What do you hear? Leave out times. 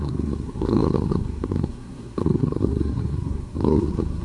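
A domestic cat purring close by.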